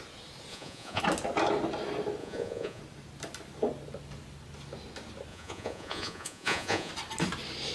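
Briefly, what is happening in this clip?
Scattered clicks, taps and scrapes of plastic and sheet-metal parts being handled inside an open desktop PC case, as a 3D-printed drive holder is fitted into the drive bay.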